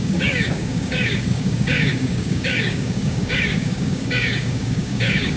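Eastern gray squirrel barking: a steady series of about eight short, harsh barks, a little over one a second, each dropping in pitch.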